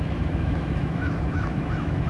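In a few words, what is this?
bird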